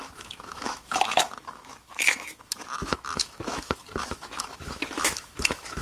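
Close-up chewing and crunching of raw vegetables and rice, many quick irregular crunches and wet mouth clicks.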